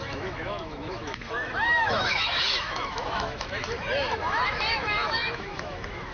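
A baseball bat hitting a pitched ball with one sharp crack about one and a half seconds in, followed at once by spectators yelling and cheering loudly in bursts.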